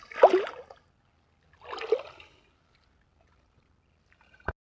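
Water splashing and sloshing as hands grope through shallow, weed-choked water, in two short bouts about a second and a half apart. A single sharp click near the end.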